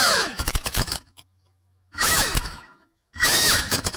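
FPV quadcopter's brushless motors and propellers whining, the pitch falling and breaking up into a stutter. The sound cuts out completely twice between two short surges, as the drone tumbles through a flip.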